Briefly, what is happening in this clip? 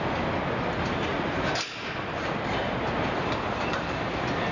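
Car assembly line machinery.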